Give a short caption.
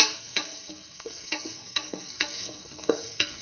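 Tomato pieces, shallots, garlic and green chillies sizzling in oil in a stainless steel pan while a spatula stirs them, scraping and knocking against the pan at irregular intervals.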